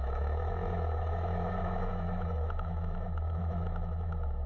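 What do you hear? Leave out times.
KTM 525 EXC single-cylinder four-stroke enduro motorcycle engine running hard off-road, its note rising and falling as the throttle opens and closes.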